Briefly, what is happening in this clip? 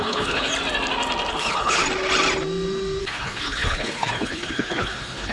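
Scale RC crawler trucks' electric motors and gear drivetrains whining as they crawl through deep mud, with scattered clicks. The whine changes pitch abruptly a couple of times as different trucks take over.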